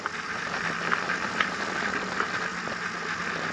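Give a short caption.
Trike engine running under way.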